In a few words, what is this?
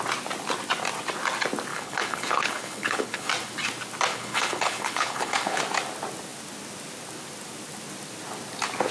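dog chewing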